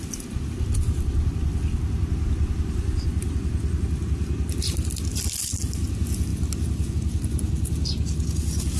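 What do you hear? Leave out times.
A steady low rumble, with short crackling rustles of dry straw now and then.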